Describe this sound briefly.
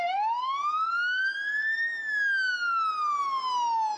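Fire engine and ambulance sirens on a call.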